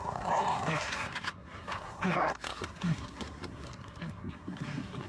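A dog's short vocal sounds: one near the start and a louder one about two and a half seconds in, with a few soft knocks afterwards.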